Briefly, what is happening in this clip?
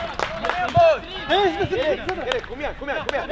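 Several male voices shouting and calling across a football pitch, overlapping.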